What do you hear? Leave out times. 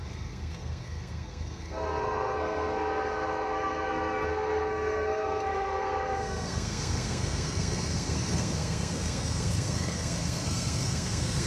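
Norfolk Southern GE diesel locomotives approaching with a steady low engine rumble.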